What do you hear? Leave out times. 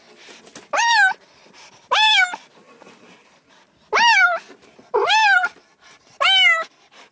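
Cats meowing repeatedly.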